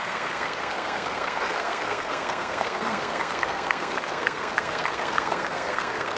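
A large seated audience applauding steadily, many hands clapping together in a dense, even patter.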